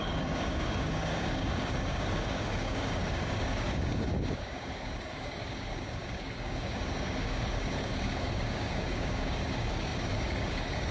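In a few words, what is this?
diesel locomotive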